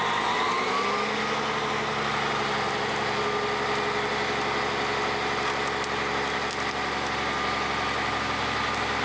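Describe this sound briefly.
Morbark 3800XL Wood Hog tracked grinder's diesel engine running steadily.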